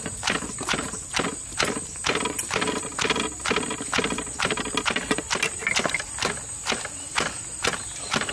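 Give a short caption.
Stone mortar and pestle pounding red chilies, shallots and garlic.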